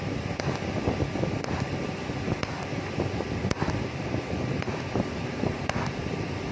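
TIG welding arc on a thin stainless steel pipe joint: a steady crackling hiss with a sharp click about once a second as the weld is laid in short pulses.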